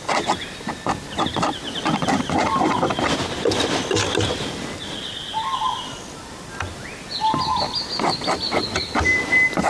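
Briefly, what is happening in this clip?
Palette knife dabbing and scraping oil paint onto a stretched canvas, a run of short taps and scrapes. Birds call in several trilling phrases in the background.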